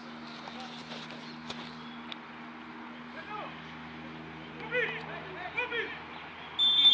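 Players' distant shouts, then a referee's whistle blast about six and a half seconds in, one sharp, steady, high note under a second long and the loudest sound here, letting a free kick be taken.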